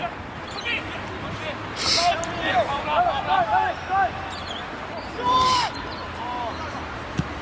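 Several men's voices shouting short calls across the field at once, with loud hissing bursts about two seconds in and again near six seconds, over a steady low hum.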